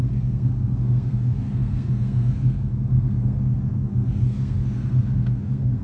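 Steady low mechanical hum, with a couple of faint ticks near the end.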